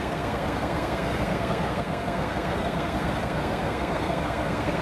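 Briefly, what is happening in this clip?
Diesel locomotive engine idling with a steady drone.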